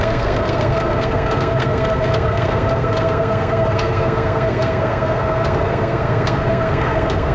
Kienberg, Berlin - summer bobsled run
During 2017, the IGA (international garden show) took place in this area. For some reason and among others, they built a summer bobsled run into the park. Only a few people seem to enjoy it, on a late winter Friday afternoon. The whole construction is constantly emitting mechanical and electric sounds. A questionable pleasure to my ears...
(SD702, SL502 ORTF)